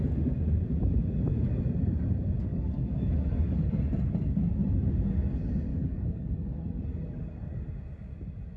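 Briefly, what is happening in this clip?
A train passing close by: a loud, dense rumble with scattered knocks, swelling and easing.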